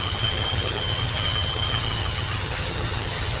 SBG, Font de la Teula - tractor arando
Ambiente en el sendero, a su paso por la fuente de la Teula. Insectos, algunas aves y un sonido peculiar, los chirridos de un tractor que se encuentra arando en un campo cercano.
St Bartomeu del Grau, Spain